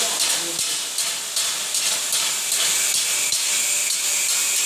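Stick (shielded metal arc) welding arc crackling and sizzling steadily as the electrode burns at the joint of a flat steel bar and angle iron.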